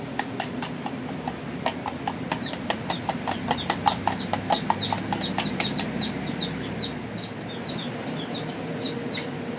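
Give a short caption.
Chickens clucking and cheeping in quick runs of short, high calls.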